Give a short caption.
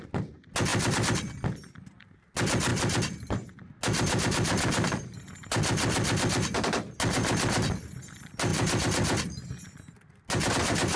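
M2A2 Browning .50-caliber heavy machine gun on a tripod, firing about a dozen bursts of automatic fire.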